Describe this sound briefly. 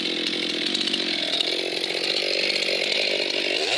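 Ported Stihl MS 441 C-M two-stroke chainsaw with square-ground chain, running at full throttle and cutting through a large log.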